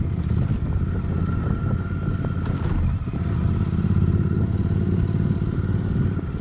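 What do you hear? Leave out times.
Royal Enfield Interceptor 650's parallel-twin engine running at low speed as the bike rides down a rough dirt trail, its level rising and falling with the throttle.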